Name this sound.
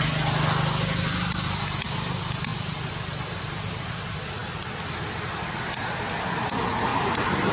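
vehicle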